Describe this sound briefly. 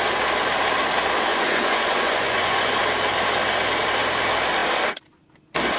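Milling machine running.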